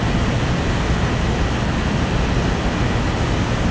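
Steady low rumble of water rushing through a dam spillway, unbroken and even.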